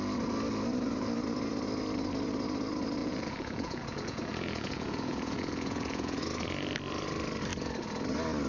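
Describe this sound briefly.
Yamaha YZ250X two-stroke single-cylinder dirt bike engine with an FMF full exhaust system, running continuously under way as the bike is ridden, its pitch rising and falling as the throttle is rolled on and off.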